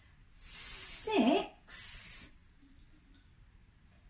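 A woman counting aloud, saying a drawn-out 'six' with long hissed s sounds at its start and end.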